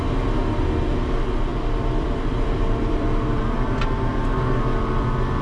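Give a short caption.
Ship's deck crane working a load: a steady mechanical drone carrying a whine of several steady tones.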